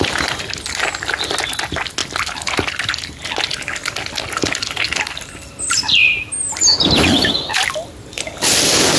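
Mute swans feeding at the water's edge: their bills dabbling and dipping make many small wet clicks, splashes and drips. A few short falling chirps come around the middle, and a rush of noise comes near the end.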